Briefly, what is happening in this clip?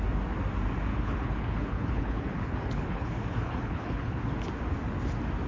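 Outdoor city ambience: a steady wash of traffic noise.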